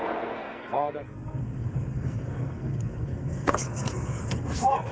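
Old tennis broadcast sound: a brief rush of crowd noise at the start, then a steady low hum with two sharp ball strikes about a second apart and short voice calls from the court.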